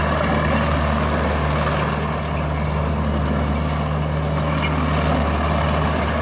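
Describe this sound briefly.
Takeuchi TL130 compact track loader's diesel engine running steadily as the machine moves.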